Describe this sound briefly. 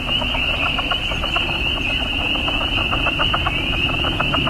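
Southern leopard frog chorus: many males giving rapid, staccato clucking calls, over a steady high-pitched peeping chorus of spring peepers in the background.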